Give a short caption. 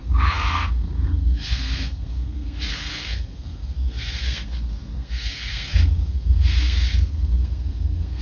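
Short puffs of breath blown through a drinking straw onto wet acrylic pour paint to push the cells outward.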